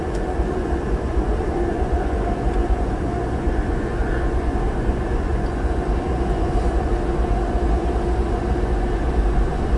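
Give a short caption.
Steady low rumble of an approaching Norfolk Southern train, slowly growing louder.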